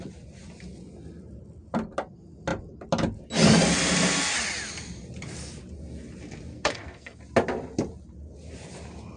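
A power drill-driver runs in one burst of about a second, a little after three seconds in, backing out a fastener on the sunroof frame. Scattered sharp clicks and knocks of tools and parts being handled come before and after it.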